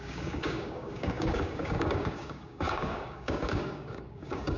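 Irregular knocks and thumps, about nine of them, from a handheld phone being handled, over a breathy haze as a vape cartridge is drawn on and the vapor exhaled.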